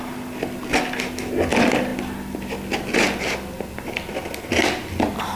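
Cardboard parcel box and its packing tape handled with scissors: a handful of short rustles and scrapes, spaced irregularly about a second apart.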